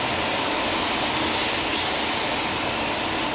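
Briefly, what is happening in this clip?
Steady rush of air in a paint spray booth with a light hum, mixed with the hiss of a SATAjet 4000 spray gun atomising paint.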